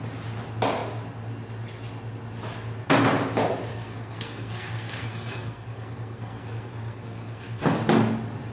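A few knocks and clatters of things being handled in a kitchen, the loudest about two and a half seconds in and two more near the end, over a steady low hum.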